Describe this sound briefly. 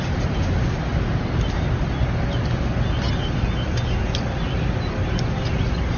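Steady low outdoor rumble, with faint, scattered clicks of a screwdriver tightening the cover screws on a small-engine carburetor.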